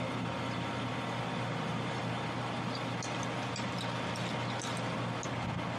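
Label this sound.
plastic bag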